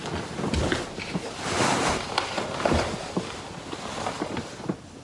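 Fabric rustling as a comforter is pulled and smoothed over a bed, with a louder swish about two seconds in and a few soft knocks and shuffles.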